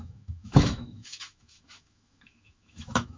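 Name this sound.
model aircraft engine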